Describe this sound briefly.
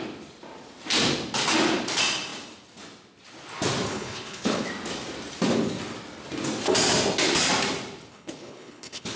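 Steel swords striking shields and plate armour in an armoured knightly sparring bout.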